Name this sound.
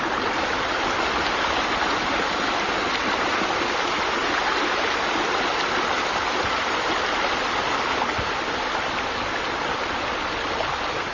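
water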